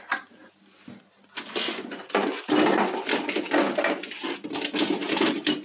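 Glass jars and plastic food containers clinking and clattering in a kitchen drawer as they are rummaged through. The clatter starts about one and a half seconds in and grows busy and continuous.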